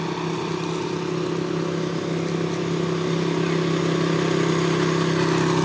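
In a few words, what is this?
vehicle engine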